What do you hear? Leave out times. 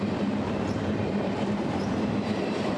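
Double-stack intermodal freight train's container-laden well cars rolling past, a steady loud run of steel wheels on the rails.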